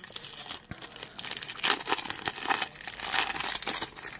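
Waxed-paper wrapper of a 1991 Topps baseball card pack being torn open and crinkled by hand: a run of crackles and tearing, loudest about two seconds in.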